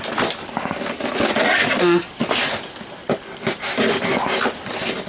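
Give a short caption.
Packing tape being picked at and torn off a cardboard box by hand, with the cardboard scraping and rustling in irregular bursts.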